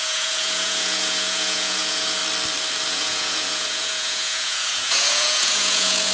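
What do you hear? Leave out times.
Arbortech Power Chisel, a reciprocating carving chisel driven by an angle grinder, running with a steady hum as its V-chisel cuts shallow grooves into wood.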